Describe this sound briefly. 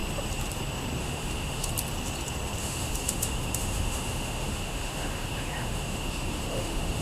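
Steady outdoor hiss and low rumble under a constant high hum.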